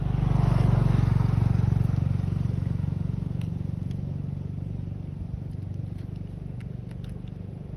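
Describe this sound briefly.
A motor vehicle's engine running on the road.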